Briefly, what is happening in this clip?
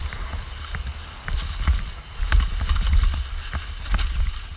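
Mountain bike descending a rough trail at race speed, heard from a camera mounted on the rider: continuous rattling of the bike and tyre noise over a steady low rumble.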